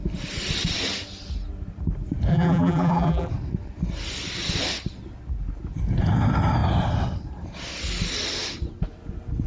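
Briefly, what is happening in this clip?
Deep, audible breathing close to the microphone.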